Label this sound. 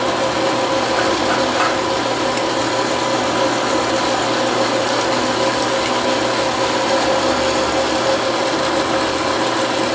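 drill press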